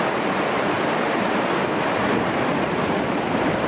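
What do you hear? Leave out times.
Loud, steady rush of a fast mountain river's whitewater rapids pouring over boulders.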